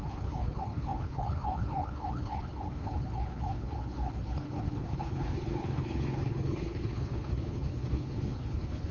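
A distant siren wailing rapidly up and down, about three or four swings a second, fading out about halfway through, over the steady low rumble of street traffic.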